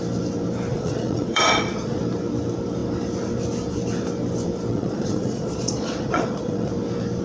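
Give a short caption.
Light clinks and scrapes of a utensil against a glass mixing bowl while coating mix is stirred.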